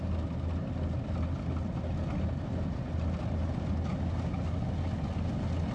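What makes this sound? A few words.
combine harvester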